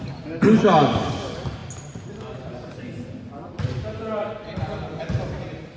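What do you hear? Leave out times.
Basketball bouncing on a hard indoor court as it is dribbled, mixed with indistinct shouting from the players, all echoing in a large gym hall.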